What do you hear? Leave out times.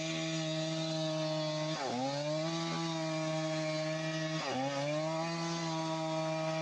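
Two-stroke chainsaw at full throttle ripping a log lengthwise into planks.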